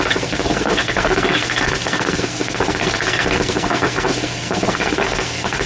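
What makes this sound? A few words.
food mashing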